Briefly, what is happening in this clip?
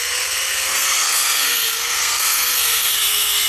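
Electric angle grinder with a sanding pad sanding a palm-wood axe handle. The motor's whine wavers up and down in pitch over the rasp of abrasive on wood.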